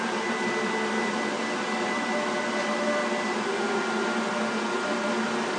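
Steady room hiss and hum in a small room, with a few faint held tones drifting through it.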